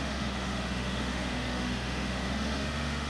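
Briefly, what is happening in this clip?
Yanmar EF393T four-wheel tractor's diesel engine running steadily while it drives a rotary tiller through wet paddy soil, its low hum wavering slightly in pitch under the load.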